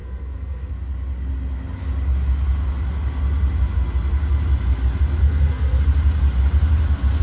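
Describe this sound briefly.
Diesel freight locomotive horns blowing a chord of several notes.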